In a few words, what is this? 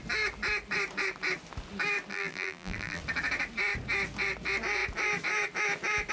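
duck call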